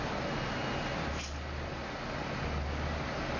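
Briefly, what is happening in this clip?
Fire engine's diesel engine running steadily.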